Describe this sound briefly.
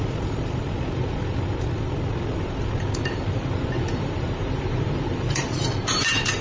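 A small spoon clinking and scraping against stainless steel bowls as chopped vegetables are spooned into a mixing bowl.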